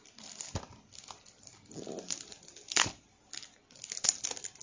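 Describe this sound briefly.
Plastic shrink wrap being torn and crinkled off a DVD case, in irregular crackling bursts.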